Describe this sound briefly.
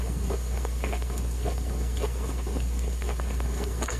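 Close-miked chewing of soft, chewy pão de queijo cheese bread: irregular wet mouth clicks and smacks, over a steady low hum.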